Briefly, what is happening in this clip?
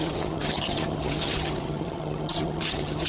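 Plastic bubble wrap crinkling and crackling as hands pull a bubble-wrapped package open.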